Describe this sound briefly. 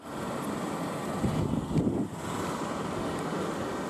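Steady running noise of a South Western Railway Class 450 Desiro electric multiple unit standing at the platform.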